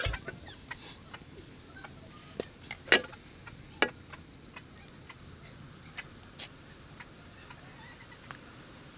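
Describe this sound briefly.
Chickens clucking faintly in the background over a quiet, steady sizzle of chopped onions frying in oil in an iron karahi.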